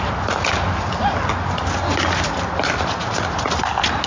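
Pickleball play: several sharp, irregularly spaced pops of paddles striking the ball and the ball bouncing on the court, over a steady low background hum.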